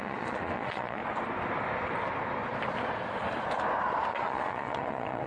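Outdoor traffic noise from nearby road vehicles, which swells about four seconds in as a vehicle goes by, with a few faint clicks.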